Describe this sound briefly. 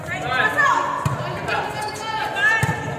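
A volleyball being struck again and again in a rally, sharp slaps echoing around a large indoor hall, over players' calls and chatter.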